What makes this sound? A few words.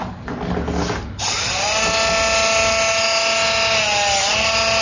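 nail grinder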